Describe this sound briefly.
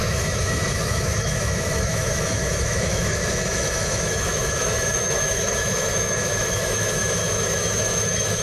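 Jet airliner engine noise, a steady deep rumble with a constant high-pitched whine on top that neither rises nor falls.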